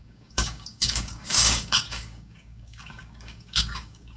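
Close-up eating sounds: a string of short, wet bites and chews, the loudest about one and a half seconds in and another near the end.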